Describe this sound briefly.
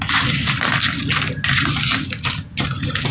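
Crisp outer shell of soft-core clay balls cracking and crumbling under squeezing fingers.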